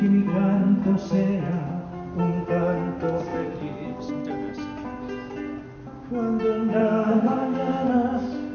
Poble Sec, Barcelona, Espagne - station Paral-lel chanteur
chanteur dans couloir de métro